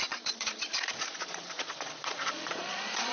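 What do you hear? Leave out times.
Steel spade digging into stony garden soil and tipping it into a wheelbarrow.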